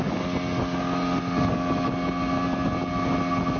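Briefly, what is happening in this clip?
Speedboat engine running at a steady pitch, a constant drone.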